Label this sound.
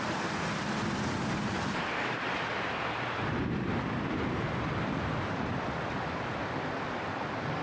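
thunderstorm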